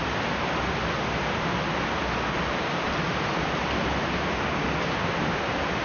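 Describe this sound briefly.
Steady rain from a spring thunderstorm falling on leafy trees, an even hiss that holds at one level throughout.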